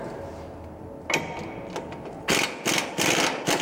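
A wrench working on the lower ball-joint fastening of a car's front suspension. One sharp metallic click comes about a second in, then a run of rapid clicks and rattles in short bursts over the last second and a half.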